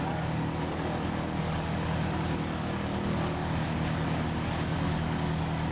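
Van's RV kit aircraft's piston engine and propeller running steadily on the ground during its first engine run, a steady low pulsing with no change in speed.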